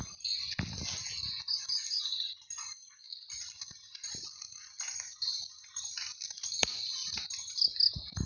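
Outdoor chorus of insects, crickets or cicadas, with a steady high drone, and short bird chirps repeated over it in quick runs of two or three notes. Low bumps from the phone being handled come near the start, about half a second in, and near the end.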